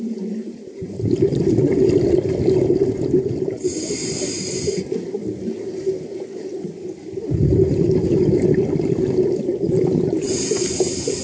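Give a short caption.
Muffled sound from a camera held underwater: a snorkeler's slow breathing.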